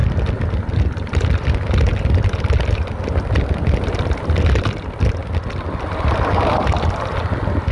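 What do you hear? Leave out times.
Bicycle being ridden along a paved path: steady wind rumble on the microphone and tyre noise, with frequent clicks and rattles.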